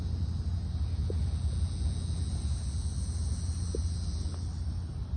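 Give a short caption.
Open-air ambience: a steady low rumble of wind on the microphone under a constant high insect buzz, with a couple of faint ticks.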